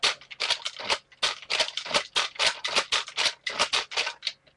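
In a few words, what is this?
toy blaster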